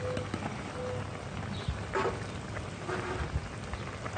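A few light clicks and taps as drained whole kernel corn is shaken from a can into a cast iron chicken fryer, then one louder clunk about two seconds in, over a low steady background hum.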